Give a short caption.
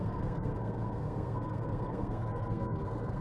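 Steady in-cabin road and tyre noise from a car driving at about 40 km/h on a snow-covered road, a continuous low rumble with a faint steady high tone running through it.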